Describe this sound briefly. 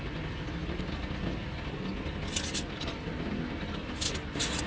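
A small knife cutting through a polystyrene foam sheet in repeated scratchy, squeaking strokes.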